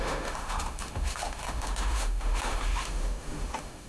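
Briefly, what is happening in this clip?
A cardboard retail box and its plastic packaging being opened by hand: scattered rustling and crinkling with small clicks and taps.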